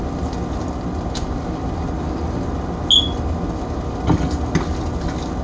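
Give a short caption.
Light kitchen handling noises while seasoning food.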